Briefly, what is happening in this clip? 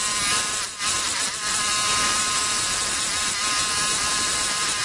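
Scroll saw running with its blade cutting through a wooden puzzle blank, a steady high whine.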